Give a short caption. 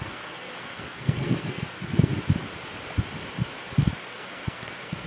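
Computer mouse clicking now and then, with irregular soft low thumps and a faint steady hiss.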